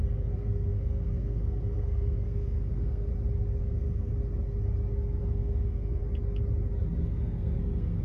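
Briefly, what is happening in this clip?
Combine harvester running steadily, heard from inside its cab, while the unloading auger empties grain into a field bin: a steady low rumble with a constant hum.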